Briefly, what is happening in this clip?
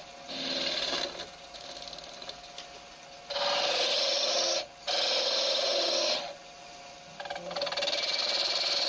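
A lathe knife cutting a spinning wooden spindle on an electric lathe, making a rasping, scraping cut.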